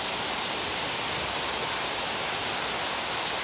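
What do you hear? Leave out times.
Water of a large monumental fountain cascading down its stepped tiers into the basin pool: a steady, even rush of falling water.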